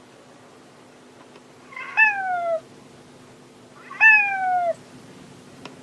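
A domestic cat meowing twice, about two seconds apart; each meow is drawn out and slides down in pitch.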